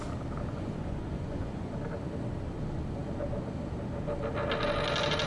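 A quarter spinning and wobbling down on a hard floor: a faint low background at first, then about four and a half seconds in a fast metallic rattle builds as the coin settles toward lying flat.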